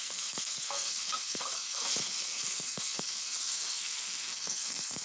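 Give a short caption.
Homemade chicken sausages sizzling as they fry in oil in a pan.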